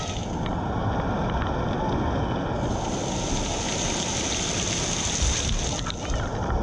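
Steady rush of water spraying and pouring down around a water play structure, close to the microphone, with a hiss that fades and returns.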